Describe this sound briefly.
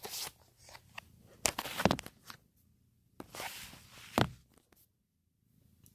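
Handling noise from a phone: rustling and rubbing against its microphone in several bursts, with knocks.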